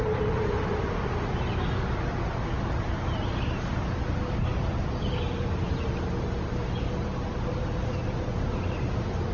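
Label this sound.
siren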